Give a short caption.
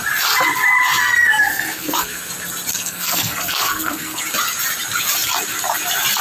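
Footsteps swishing and crunching through grass and dry leaves.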